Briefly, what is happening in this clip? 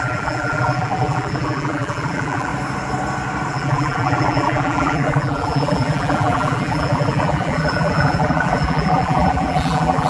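Steady machinery hum.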